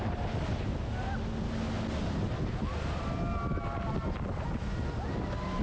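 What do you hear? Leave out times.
Heavy wind buffeting on the microphone over the rushing water and spray of a waterfall, as a speedboat drives into the churning water at its base. The noise is loud and steady.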